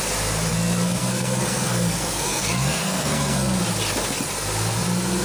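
Jeep Wrangler YJ rock crawler on 42-inch tires climbing a rock ledge, its engine revving up and easing off several times under load. The revs rise about half a second in, drop, climb again around the middle and once more near the end.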